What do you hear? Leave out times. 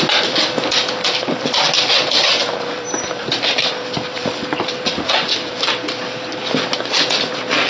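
West Highland white terrier puppies and an adult scuffling on a hardwood floor: claws clicking and feet pattering in quick irregular taps.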